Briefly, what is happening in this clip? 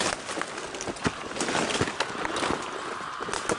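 Footsteps crunching through dry leaf litter, with twigs and brush cracking and rustling as a person pushes through thick forest undergrowth: an uneven string of sharp cracks.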